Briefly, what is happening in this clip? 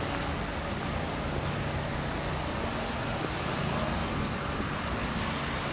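Steady outdoor city background noise.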